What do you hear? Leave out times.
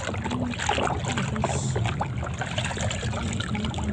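Plastic toy trucks being sloshed about by hand in a basin of soapy water: splashing, trickling and dripping, with small plastic clicks.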